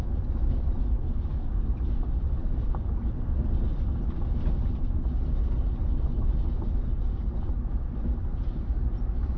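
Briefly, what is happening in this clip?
A car on the move: a steady low rumble of road noise and engine.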